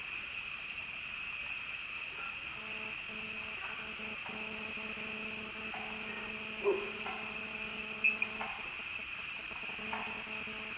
三角崙, Yuchi Township, Nantou County - Night in the woods
Frogs chirping, Sound of insects, Dogs barking
Zoom H2n MS+XY
19 April 2016, ~19:00